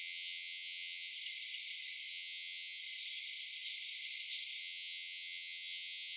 Dekerta, Kraków, Poland - (834 AB) Night crickets only
Processed excerpt with a sound of a night crickets only.
AB stereo recording (17cm) made with Sennheiser MKH 8020 on Sound Devices Mix-Pre6 II.
województwo małopolskie, Polska, 30 July 2021, ~01:00